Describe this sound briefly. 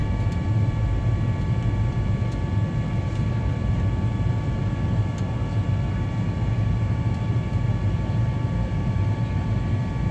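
Airliner cabin noise during the descent to land: the engines and rushing air make a steady low drone, with several steady high whining tones above it.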